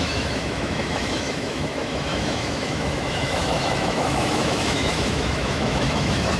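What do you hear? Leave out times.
Intermodal freight train's cars rolling past close by, their wheels clicking rhythmically over the rail joints over a steady rumble, louder in stretches as trucks pass.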